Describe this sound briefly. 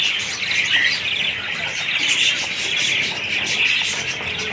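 A cage of young quail chicks peeping and chirping without pause, many calls overlapping, with a few louder single chirps now and then.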